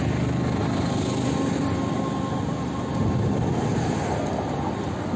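Road traffic on a wet highway: cars and a motor scooter going by, a steady, noisy rumble.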